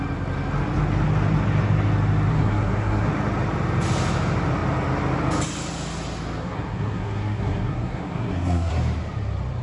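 Tractor diesel engine running steadily with a low hum, joined twice by a hiss lasting a second or so.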